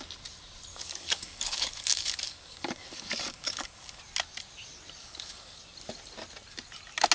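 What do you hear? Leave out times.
Small clicks, light clinks and rustles of glass vials and a syringe being handled as a vet prepares an injection.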